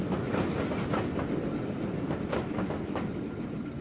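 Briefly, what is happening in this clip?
LSWR S15 4-6-0 steam locomotive No. 506 working a train under steam.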